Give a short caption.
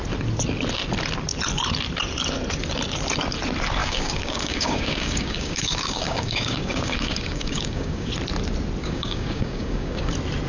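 Close-miked eating of raw vegetables in peanut sauce: a run of crisp, crunching bites and chewing, irregular and unbroken.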